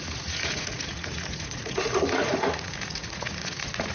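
Palm jaggery syrup in sesame oil sizzling and bubbling in an iron kadai as it heats towards the boil, with a steel spoon stirring it. A few louder scrapes of the spoon against the pan come around the middle.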